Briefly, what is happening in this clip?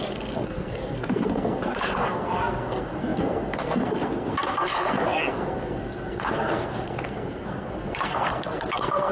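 Slowpitch softball bat hitting pitched balls.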